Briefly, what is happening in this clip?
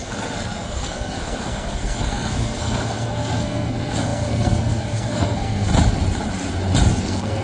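Mercury outboard motor on a small center-console boat running at speed, a steady drone over the wash and spray of the hull through the chop.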